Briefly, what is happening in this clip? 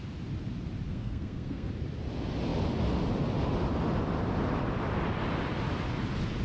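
Surf breaking on a beach, with wind buffeting the microphone.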